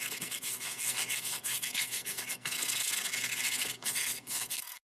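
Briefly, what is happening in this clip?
Flat paintbrush scrubbing gesso tinted with ivory black acrylic across a stretched canvas: faint, quick back-and-forth brushing strokes.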